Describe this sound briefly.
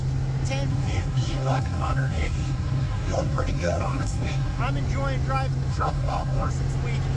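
Turbocharged truck engine running steadily at highway cruise, heard as a constant low drone inside the cab, with a voice that rises and falls over it.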